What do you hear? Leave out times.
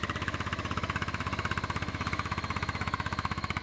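Single-cylinder diesel engine of a riding power tiller with steel cage wheels running steadily under load as it works a rice paddy, a constant low engine hum.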